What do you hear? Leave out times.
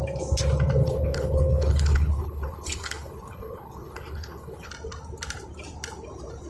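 Iveco truck cab on the move.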